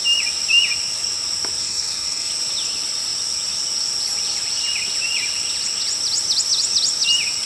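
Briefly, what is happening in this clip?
Steady high-pitched buzz of an insect chorus.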